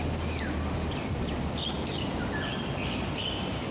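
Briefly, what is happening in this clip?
Birds chirping in short, quick calls scattered throughout, over a steady low hum.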